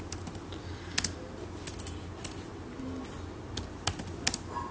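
Computer keyboard being typed on: about a dozen short key clicks at an irregular pace, some in quick pairs, with pauses between.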